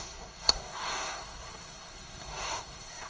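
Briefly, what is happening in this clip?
Handling noise of a phone in a plastic case being fitted into an aluminium clamp phone mount: scattered clicks, taps and short scrapes.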